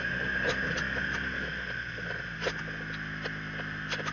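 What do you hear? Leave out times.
BMW R1200CL's boxer twin engine pulling the motorcycle uphill, its pitch falling and rising several times as the bike slows and speeds up. Under it runs a steady rush of wind and road noise with frequent short knocks.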